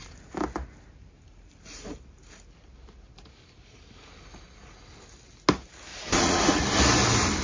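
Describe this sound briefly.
Plastic packaging crinkling, rustling and tearing as a new RC truck is unpacked from its box.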